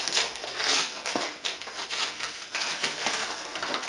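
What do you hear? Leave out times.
Crinkling and rustling as a padded envelope of speaker terminals is handled and opened.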